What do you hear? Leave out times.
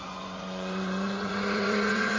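Race car engines.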